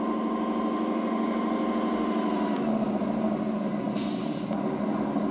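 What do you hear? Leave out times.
Simulated truck diesel engine from an RC model's Das Mikro TBS Mini sound module, played through the model's onboard speakers.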